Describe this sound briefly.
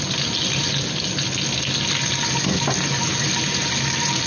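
Whole boiled eggs frying in ghee and oil in a pan, a steady sizzle with fine crackling.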